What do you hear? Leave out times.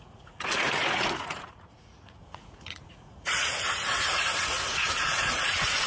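Aerosol brake cleaner spraying onto a bare rear wheel hub. A short burst comes first.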